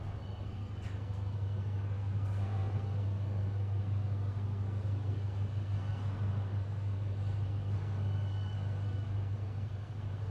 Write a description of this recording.
Sound rich lift in Bilbao industrial quarters. Recorded with Zoom H6 XY stereo mic.